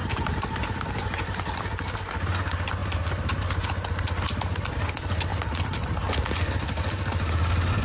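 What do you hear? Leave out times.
Hoofbeats of two ridden horses, a grey mare and a bay, moving at a brisk gait on a dirt track: a quick, continuous run of hoof strikes. A steady low rumble runs underneath.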